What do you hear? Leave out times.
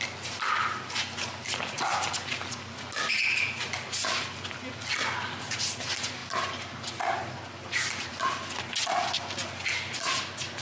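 A long pickleball rally.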